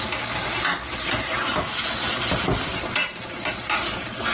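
A metal spoon scraping and knocking against a black skillet, about seven irregular clicks, as sauce is spooned over grouper steaks, over the steady sizzle of the coconut curry sauce simmering with okra and peppers.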